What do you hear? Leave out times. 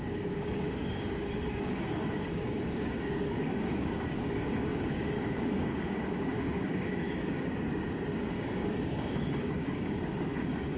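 Empty coal hopper cars of a CSX freight train rolling past, steel wheels running steadily on the rail in a loud, even noise, with a thin steady tone riding on top.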